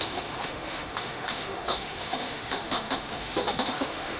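Metal ladle scraping and clanking against a wok while stir-frying noodles, the clanks coming irregularly a few times a second over a steady hiss of sizzling food and gas flame.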